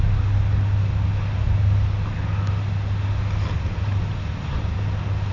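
Heavy rain pouring steadily, over a low steady hum, with a few faint slurps and chews of soup noodles being eaten.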